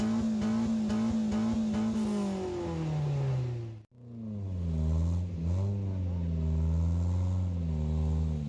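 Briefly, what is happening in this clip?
4x4 SUV engine held at high revs while it struggles to climb out of deep mud.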